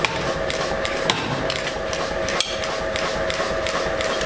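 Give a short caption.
Hand hammer striking a hot steel leaf blank held with tongs on a forming block, shaping its veins: sharp metal blows at irregular intervals over a steady two-tone workshop machine hum.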